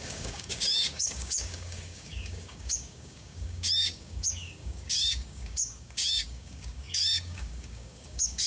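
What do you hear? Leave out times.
Olive-backed sunbirds calling.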